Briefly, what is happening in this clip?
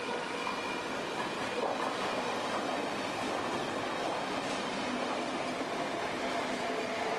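KTT double-deck passenger coaches running through the station at speed without stopping: a steady rush of wheels on rail with occasional clicks over rail joints.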